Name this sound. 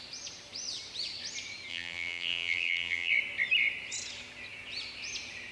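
bird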